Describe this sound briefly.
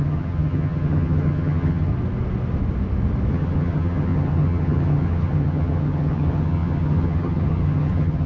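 Steady low road noise of a vehicle driving along an empty road, picked up by a microphone outside the vehicle.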